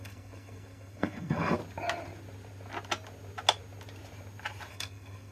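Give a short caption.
Scattered light plastic clicks and small knocks as a steering wheel is pushed onto a FlySky GT5 pistol-grip RC transmitter and the transmitter is handled.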